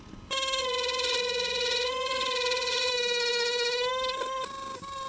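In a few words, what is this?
rotary tool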